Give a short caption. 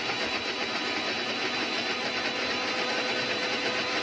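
Morphy Richards Marvel mixer grinder running at a steady speed, its motor whining as the blades churn a thick paste of cooked tomatoes, tamarind and spiced oil into chutney.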